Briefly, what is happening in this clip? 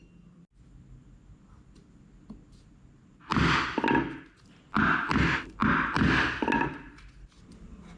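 A poly mallet striking a metal leather punch, driving it through leather into a poly cutting board. The hits come in bursts of several quick strikes, each with a short ring.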